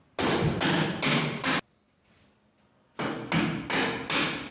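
Hammer blows on a wooden frame: four strikes about half a second apart, a short pause, then five more at the same pace.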